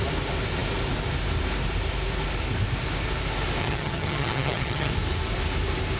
Gare Sncf Rez De Chausse, Rue de Bercy Galerie Diderot, Paris, France - SUBWAY : Gare de Lyon station
France métropolitaine, France, 19 June 2020, 08:30